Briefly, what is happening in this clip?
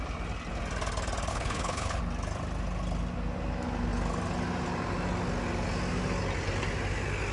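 Diesel engine of an Escorts Digmax backhoe loader running steadily beside a tractor, with dirt pouring from the bucket into a steel trailer. A few sharp knocks come through.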